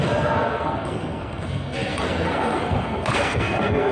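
Badminton play in a large indoor hall: a few sharp hits and thuds, from rackets on shuttlecocks and feet on the court, over voices in the background.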